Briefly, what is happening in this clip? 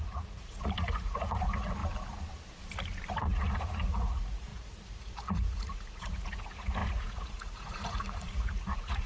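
A kayak being paddled across rippled open water.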